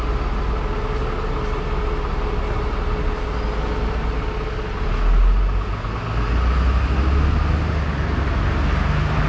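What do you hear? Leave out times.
City street traffic: a steady wash of passing car and bus engines and tyre noise.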